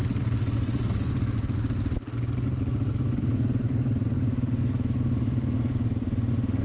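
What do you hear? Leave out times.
ATV (quad bike) engine running steadily under way, heard from the rider's seat.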